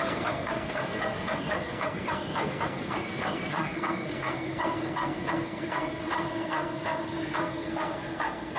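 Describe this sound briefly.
A 12-inch gauge 0-4-2 tank steam locomotive working under steam.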